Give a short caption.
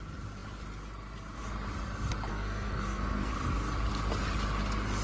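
Boat's outboard motor running steadily at low speed, with water noise.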